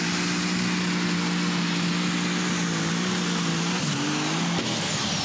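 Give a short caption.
Light super stock pulling tractor's turbocharged engine under full load on a pull.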